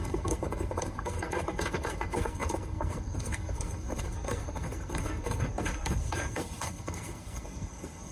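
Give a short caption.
Irregular clicks, taps and knocks from handling a pine board and fitting black plastic knob screws by hand.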